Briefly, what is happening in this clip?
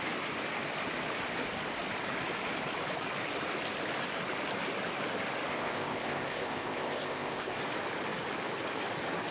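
Rocky stream rushing and splashing through a small cascade between boulders, heard close to the water as a steady, full rush.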